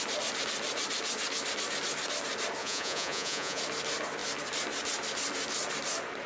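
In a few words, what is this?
wall scrubbing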